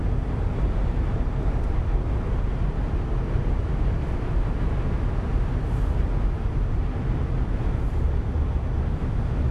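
Steady road noise inside a car's cabin at freeway speed: an even low rumble of tyres and engine.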